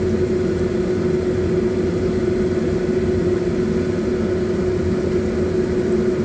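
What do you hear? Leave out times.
Spring rolls deep-frying in a pot of hot oil: a continuous bubbling sizzle with a few faint pops, over a constant mechanical hum.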